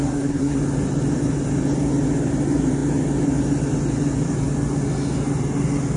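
Steady low mechanical hum with a faint even hiss, from a machine running without change.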